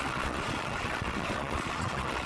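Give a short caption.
Passenger train coach running along the track, heard from aboard: a steady rush of wheels on rails and air.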